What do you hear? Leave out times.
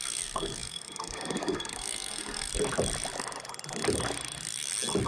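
Water lapping and sloshing against a small boat's hull, with irregular small splashes and knocks.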